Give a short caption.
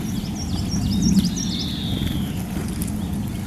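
Small songbirds calling.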